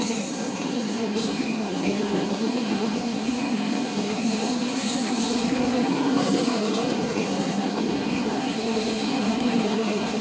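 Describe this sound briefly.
CSX double-stack container freight train rolling past close by.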